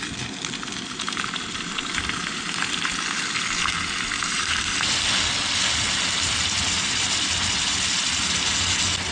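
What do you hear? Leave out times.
Ground sausage meat frying in hot oil in a small pan on a gas canister stove. The sizzle grows louder after the meat goes in.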